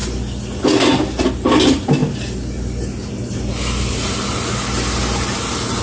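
A few knocks and clatters of kitchenware being handled, then water running steadily for about three seconds before stopping, as water is measured out for flour batter.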